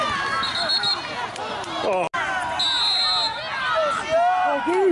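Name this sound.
crowd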